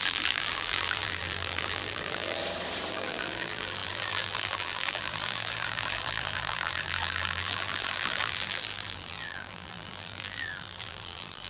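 Dirty water gushing from the bottom drain tap of an aquaponics radial flow filter into a plastic bucket, strongest at first and stopping about eight and a half seconds in. This is the back-flush that clears the settled solids ("grot") out of the filter.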